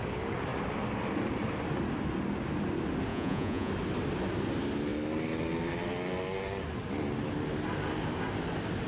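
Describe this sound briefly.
JR 205-series electric commuter train passing close by: a steady rumble with wheels clattering over the rails.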